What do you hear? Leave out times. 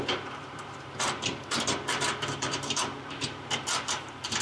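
Rapid, irregular small clicks of an electrical connector being screwed home by hand onto the bleed pressure regulating valve, its coupling ring clicking as it turns, over a faint steady low hum.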